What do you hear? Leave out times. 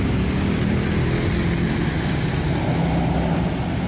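City road traffic: engines of passing cars and motorbikes running steadily.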